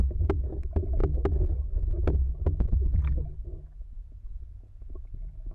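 Muffled underwater rumble with many sharp clicks and knocks, heard from a camera held under water while swimming; about three seconds in it drops to a quieter rumble with fainter clicks.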